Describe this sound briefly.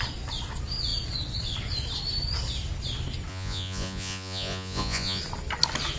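Small birds chirping over and over in short, quick calls. Scattered sharp clicks and clinks of steel plates and tumblers come through as people eat by hand.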